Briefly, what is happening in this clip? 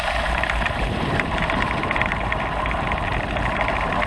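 A vehicle's engine running steadily as it rides along a trail, under a low rumble.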